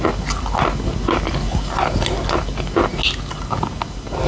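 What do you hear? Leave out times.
Close-up biting and chewing of a moistened block of white edible clay.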